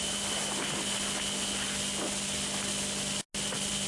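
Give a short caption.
Steady background hiss with a low hum and a thin high whine, marked by a few faint scattered crackles.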